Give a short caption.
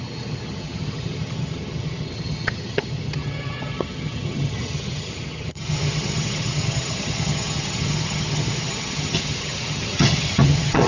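XY-GU-27 semi-automatic tissue multi-bag packing machine running.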